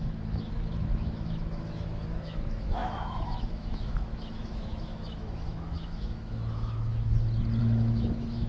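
A steady low engine hum that swells from about two-thirds of the way through, with faint high chirps repeating over it and a brief louder sound about two and a half seconds in.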